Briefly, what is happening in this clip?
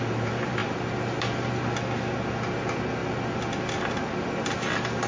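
Scattered light clicks and taps from fingers handling a BGA chip on crinkled aluminium foil.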